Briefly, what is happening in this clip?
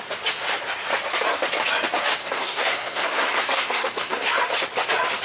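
Dogs moving about on a tarp-covered floor: irregular rustling and scratching, made up of many short ticks and scuffs.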